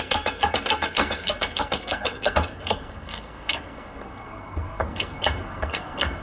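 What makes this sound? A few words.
shop press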